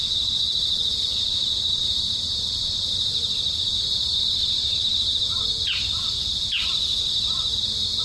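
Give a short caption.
Outdoor ambience: a steady high-pitched insect drone.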